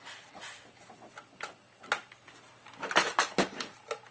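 Hard knocks and clinks of an airsoft AK rifle and a screwdriver being handled and the rifle turned over on a table: a few light clicks, a cluster of louder clattering knocks about three seconds in, and one sharp knock just before the end.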